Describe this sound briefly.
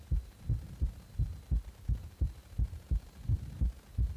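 A person's heartbeat recorded at the chest: low, evenly spaced thumps in a steady, quick rhythm.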